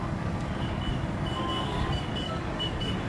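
Busy road traffic: a steady rush of passing motor vehicles, with several short, high beeping tones scattered through it.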